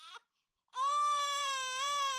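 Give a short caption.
A baby crying: a long string of wailing cries with short breaks between, some drawn out and some brief, each wavering up and down in pitch.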